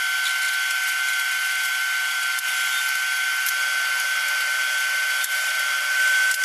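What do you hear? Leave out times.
Steady high-pitched whine over a hiss from running shop machinery, with a few faint clicks.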